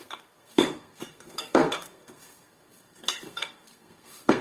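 Soft bread dough being kneaded by hand in a glass bowl: a series of irregular knocks and soft squelches as the fist presses the dough down against the glass, with a short lull in the middle.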